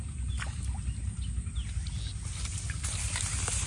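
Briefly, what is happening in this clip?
Outdoor ambience.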